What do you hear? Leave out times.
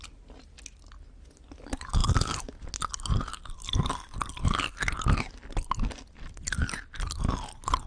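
Close-miked chewing of crunchy granola mixed into thick yogurt.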